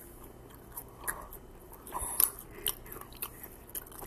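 Close-up chewing and biting of McDonald's french fries right at the microphone, with irregular mouth clicks.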